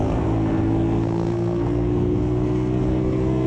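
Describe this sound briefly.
Dirt bike engines running hard under way.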